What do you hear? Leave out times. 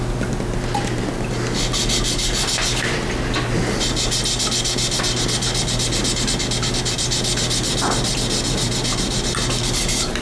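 Wet hand-sanding of a knife blade: a sanding block is rubbed back and forth over the steel blade flat under a trickle of water, in quick even strokes.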